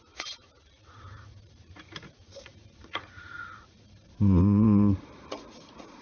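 Desoldering gun's vacuum pump buzzing loudly for under a second, about four and a half seconds in, sucking molten solder from the battery's through-hole pads. Before it come a few faint clicks of the tip on the board.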